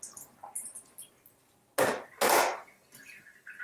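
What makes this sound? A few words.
kitchen sink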